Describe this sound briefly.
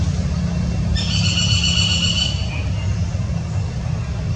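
High-pitched animal calls over a steady low rumble.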